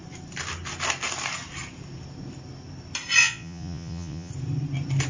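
Knife shredding a head of cabbage on a tray: a quick run of crisp cutting strokes over the first two seconds, then one more cut a little past three seconds.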